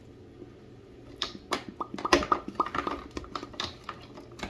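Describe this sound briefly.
Scattered small clicks, taps and rustles of objects being handled close to the microphone.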